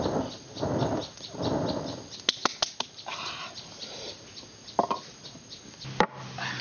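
A person blowing hard on a wood fire to fan the flames: four long puffs of breath about two-thirds of a second apart. These are followed by a few sharp clicks and knocks, over a steady high shrill of insects.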